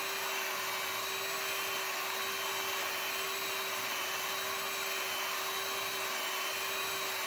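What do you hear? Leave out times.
Electric hand mixer whisking a hot sugar syrup and gelatin mixture in a glass bowl, its motor whirring steadily.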